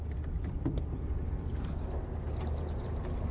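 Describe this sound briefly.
Small aluminium boat running across a lake: a steady low motor hum with water washing along the hull.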